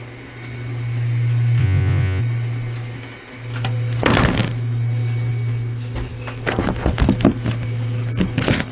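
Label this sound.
rabbit hutch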